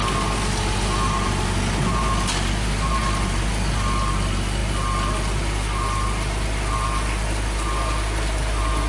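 A truck's engine running with a steady low rumble as it pulls up a steep, wet slope, while a single-tone warning beeper sounds about once a second. A sharp click about two seconds in.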